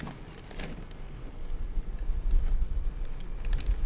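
Wind rumbling on the microphone, much stronger from about halfway through, with light rustling and clicks of a fish being set down on bagged ice in a plastic cooler.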